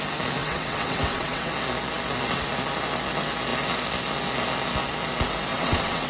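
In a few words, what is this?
welding arc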